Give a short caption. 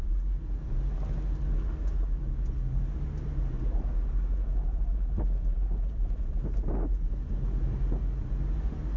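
Toyota FJ Cruiser's 4.0-litre V6 pulling through deep sand over a heavy low rumble, its pitch rising and falling with the throttle, with a few sharp knocks along the way.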